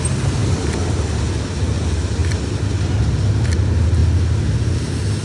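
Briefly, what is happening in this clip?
Steady city street traffic noise: a low rumble with an even hiss over it.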